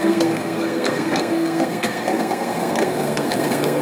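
TIG welding arc burning steadily on a metal tube: an even hiss with a faint low hum under it, and a few sharp ticks scattered through.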